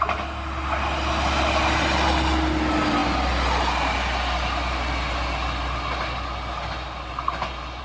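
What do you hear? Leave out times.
Stadler GTW 2/6 diesel railcar passing and running off along the track.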